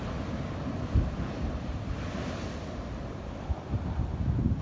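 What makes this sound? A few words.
ocean waves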